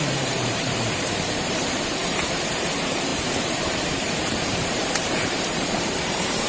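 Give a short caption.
Steady rush of a hill stream running over stones, an even hiss without a break.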